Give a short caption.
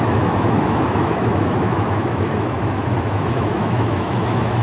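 Ocean surf breaking and washing onto the beach: a steady noise with no breaks.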